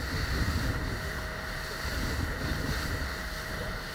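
Wind buffeting the microphone over the steady rush of water along the hull of a Grady-White powerboat under way on choppy water, with a faint steady tone beneath.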